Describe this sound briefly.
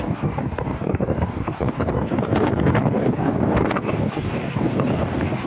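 Wind rushing over the microphone at an open carriage window of a moving passenger train, over the train's running noise with frequent short clacks from the wheels and track.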